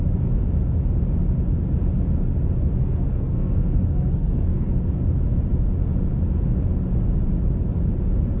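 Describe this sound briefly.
Steady low rumble of a car driving at highway speed, heard from inside the cabin: tyre and engine noise with a faint steady hum.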